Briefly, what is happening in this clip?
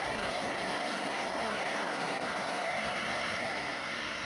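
Railway noise from trains running through a station.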